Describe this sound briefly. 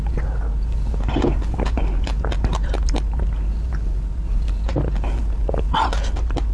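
Close-miked mouth and eating sounds: scattered small clicks and smacks.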